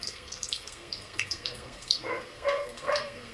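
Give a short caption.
Hot cooking oil crackling in a wok, with scattered pops and utensil clicks.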